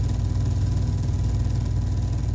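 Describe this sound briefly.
Small-gauge home-movie film projector running: a steady motor whir and hum with a thin steady tone, unchanging throughout.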